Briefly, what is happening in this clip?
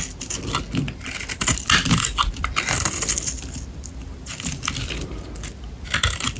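Knife cutting through dry bar soap: an irregular run of short cutting and scraping strokes, some ending in sharp clicks, with a few brief pauses.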